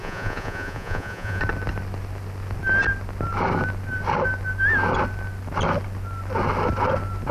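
A man whistling a slow, nearly level tune in held notes, while metal tools knock and clank about eight times against a ship's engine under repair after it has broken down.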